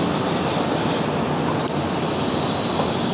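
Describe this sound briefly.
Yoro Railway 620 series electric train moving slowly past at close range: a steady rumble of wheels and running gear that swells slightly as the cars go by, with a few faint clicks.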